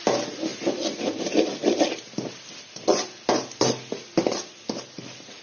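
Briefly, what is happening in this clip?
Long perforated metal spatula scraping and knocking against a metal kadai as onion-tomato masala with chilli powder is stirred and sautéed, over a steady sizzle of frying.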